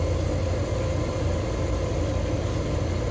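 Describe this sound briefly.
Steady low machine hum of a veterinary ICU unit running oxygen therapy with warming and humidifying.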